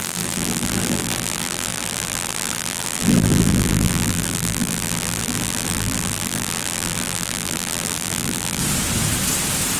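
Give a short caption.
Heavy rain pouring steadily on pavement, with thunder.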